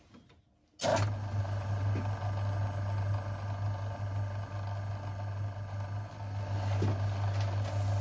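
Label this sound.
lathe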